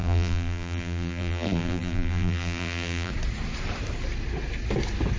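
Boat motor running with a steady low rumble, with a short knock about one and a half seconds in and a smaller one near the end.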